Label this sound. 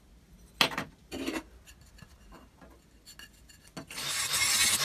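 angle grinder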